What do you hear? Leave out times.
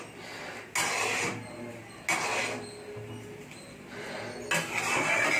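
Ladle scraping and stirring milk in a kadai as it reduces, kept moving so the milk does not catch on the bottom; the scraping comes and goes.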